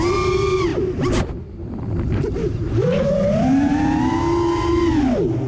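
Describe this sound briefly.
FPV quadcopter's motors whining, the pitch climbing and falling with the throttle.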